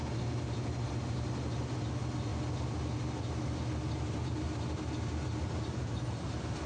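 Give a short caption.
Bharat Benz sleeper coach driving, heard from the driver's cabin: a steady low engine and road hum.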